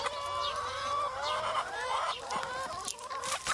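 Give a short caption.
A flock of hens clucking and calling over freshly scattered cabbage leaves.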